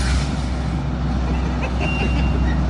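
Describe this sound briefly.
Tracked skid steer's diesel engine running steadily as it pushes dirt.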